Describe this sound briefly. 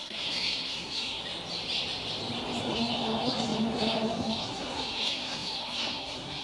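A colony of cliff swallows calling at their mud nests: a steady stream of rapid, high chirps and squeaks.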